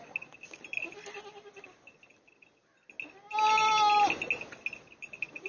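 Young female water buffalo calf calling: four calls, the loudest about three and a half seconds in and lasting about a second.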